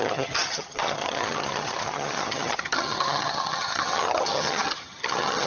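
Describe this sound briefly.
Skateboard wheels rolling on asphalt and concrete, broken again and again by sharp pops and clacks as the board is snapped and landed.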